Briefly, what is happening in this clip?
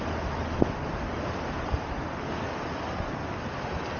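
Steady rush of surf and wind, with wind buffeting the microphone and a couple of sharp knocks.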